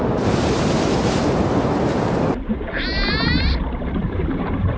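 Steady rushing water and surf noise. About three seconds in, an orca (killer whale) gives one short rising call with many stacked tones.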